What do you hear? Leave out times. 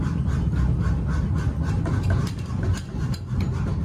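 Hammers striking leaf-spring steel on an anvil block: a long run of rapid, sharp metallic blows, including a sledgehammer driving a handled tool held on the blank.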